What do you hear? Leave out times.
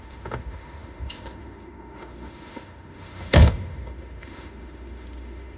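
The hood of a 2021 Chrysler Pacifica Hybrid minivan being shut: a couple of light knocks as it is lowered.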